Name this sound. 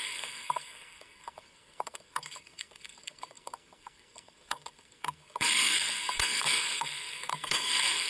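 rifle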